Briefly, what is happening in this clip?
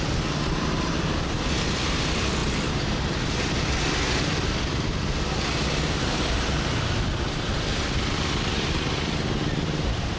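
Motorbike taxi's engine running while riding through city traffic, heard from the pillion seat, with steady road and traffic noise around it.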